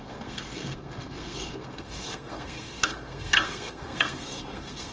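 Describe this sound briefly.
A cloth rubbing over a turned silverberry-wood goblet as tung oil is wiped on, with scattered light wooden taps and clicks.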